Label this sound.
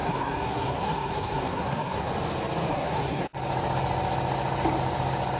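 hydraulic baler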